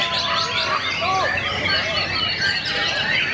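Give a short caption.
White-rumped shamas singing over one another, dense and continuous: clear whistled notes that slide down and up, woven with quick chattering phrases.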